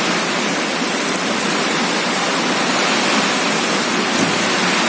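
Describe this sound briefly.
A steady, even hiss that holds at one level throughout.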